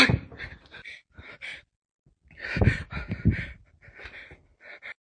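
A man's heavy, gasping breaths close to the microphone in short bursts, loudest about three seconds in.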